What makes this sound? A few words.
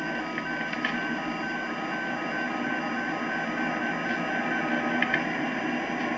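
model train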